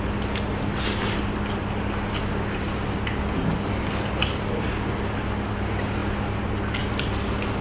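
Fingers mixing soft rice with fish curry and dal on a stainless steel plate: soft squishing with a few light clicks against the plate, over a steady low hum.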